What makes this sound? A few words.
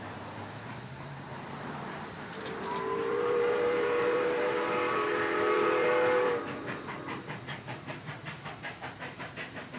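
steam locomotive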